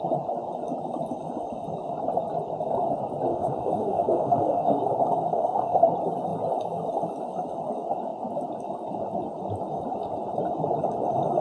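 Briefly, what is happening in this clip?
Steady, muffled underwater rushing picked up by an action camera in the water, with faint crackle higher up.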